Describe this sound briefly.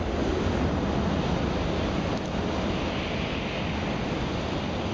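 N700-series Shinkansen passing at speed through heavy rain.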